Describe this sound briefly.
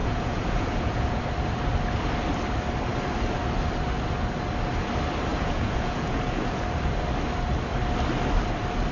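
Fast, high river water rushing below a dam: a steady, even noise with a thin steady tone running underneath.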